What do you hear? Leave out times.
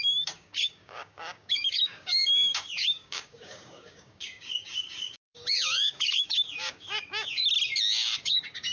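Javan myna singing at full energy: a long, varied stream of whistles, gliding notes and harsh squawking chatter.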